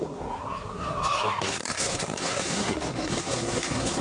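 A car skidding into the side of a semi-trailer: tyres squeal in the first second, a sharp crash comes about one and a half seconds in, and then a run of scraping and clattering metal and glass.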